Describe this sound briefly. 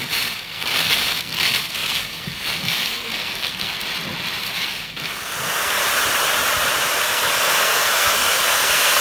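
Monsoon thunderstorm: heavy rain and gusting wind.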